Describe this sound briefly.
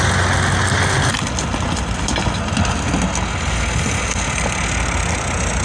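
Tractor engine running with a steady low hum.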